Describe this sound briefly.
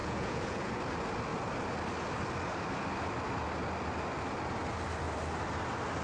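Metro-North M8 electric multiple-unit cars rolling past, a steady rush of wheel and rail noise with a low motor hum.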